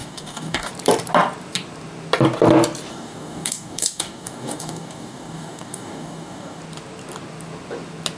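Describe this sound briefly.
Pliers snipping, twisting and prying thin metal connector tabs off the ends of 18650 lithium-ion cells.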